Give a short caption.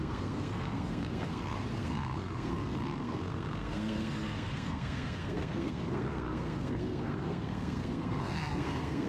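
KTM dirt bike engine at race pace, its pitch rising and falling again and again as the rider revs up and shifts, with other dirt bikes running close ahead.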